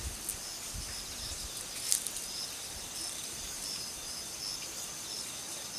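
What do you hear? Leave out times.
Steady high-pitched insect chirring.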